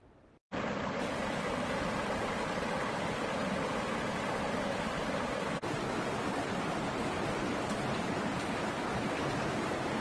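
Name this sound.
stream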